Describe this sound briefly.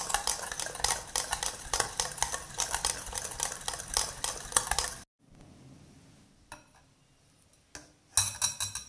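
A wire whisk beating a thin liquid batter in a glass bowl.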